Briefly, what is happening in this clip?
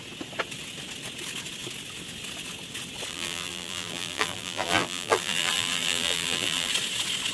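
Home cooking on a gas stove: scattered clinks and knocks of metal pots, lids and utensils, and rinsed rice being poured into a pot.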